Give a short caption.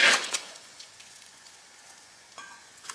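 Scattered metallic clinks, knocks and scrapes of metal pieces and tools being handled, with a few short rustling scrapes.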